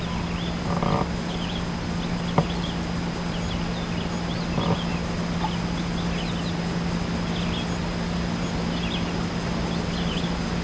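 Birds chirping and calling faintly in short scattered notes over a steady low hum, with a low rumble building near the end.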